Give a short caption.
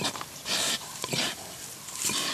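Pig rooting with its snout in soil and pine needles, giving a string of short snuffles and grunts.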